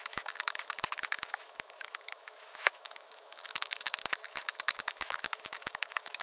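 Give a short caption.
Rubber bands and plastic loom pegs clicking and snapping in quick, irregular bursts as a rubber-band bracelet is picked off the loom.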